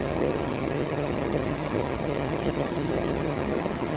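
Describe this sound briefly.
Steady rushing noise with a low rumble inside a car cabin, typical of an idling car with its heater fan blowing.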